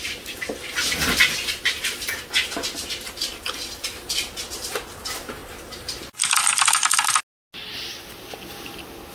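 Chopsticks and spoons clicking lightly against bowls and plates during a meal. About six seconds in, a short, loud burst of rapid clicking lasts about a second and cuts off suddenly.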